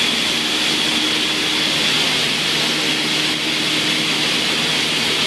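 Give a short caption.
Twin piston engines and propellers of a light multi-engine aircraft droning steadily, heard inside the cabin, with a steady high whine over the low engine hum.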